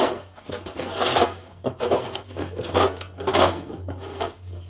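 Plastic snow shovel scraping and crunching through snow in repeated strokes, about one or two a second, over a steady low hum.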